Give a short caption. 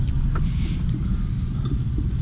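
Steady low wind rumble on a handlebar-mounted action camera's microphone while cycling along a street.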